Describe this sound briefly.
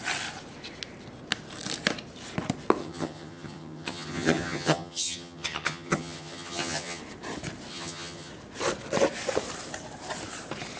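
A taped cardboard shipping box being opened and unpacked by hand: cardboard, packing tape and bubble wrap rustling and crinkling in irregular bursts, with sharp clicks and taps.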